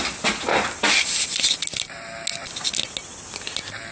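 Footsteps and scattered sharp clicks and knocks, with a faint short tone about halfway through.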